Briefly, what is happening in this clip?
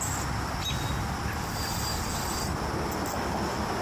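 Steady outdoor evening background noise, a low rumble with hiss, broken by three short high chirps.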